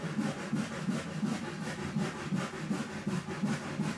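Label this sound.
saw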